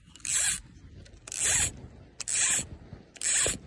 Fly fishing Stripping line out
This is the sound of someone stripping line out from an Orvis reel